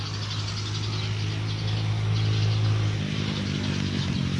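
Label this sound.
vehicle engine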